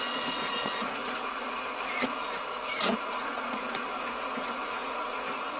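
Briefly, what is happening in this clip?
Workshop assembly noise from building the underside of an MDF pool table.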